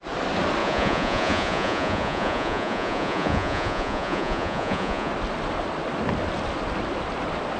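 Steady rushing of river rapids, whitewater churning around the kayak, with wind buffeting the microphone.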